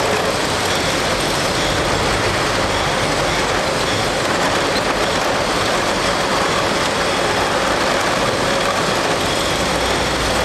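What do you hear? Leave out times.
Steady machinery noise of a running bottling line: conveyors and machines making a continuous, even din.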